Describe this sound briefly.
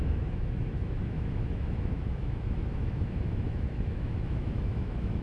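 Honda Giorno 160 scooter riding along, heavy wind rumble on the microphone over the engine.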